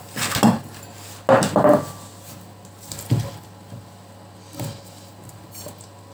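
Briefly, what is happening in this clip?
Kitchen handling: a series of separate short knocks and clinks at irregular intervals as a drinking glass and packets of sliced ham are picked up and set down on a countertop beside a serving platter.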